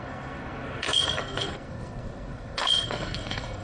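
Disc golf basket chains jingling as two putted discs strike them, about two seconds apart: a sharp metallic rattle about a second in and another near three seconds, each ringing briefly. These are putts caught in the chains.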